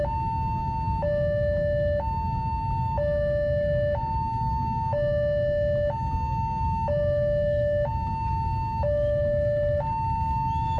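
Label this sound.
level-crossing alarm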